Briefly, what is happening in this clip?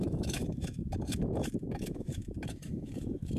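Long-handled ice scoop scraping and clinking as it digs ice chips out of a hole in the ice, in irregular short crunching strokes, over a steady low rumble.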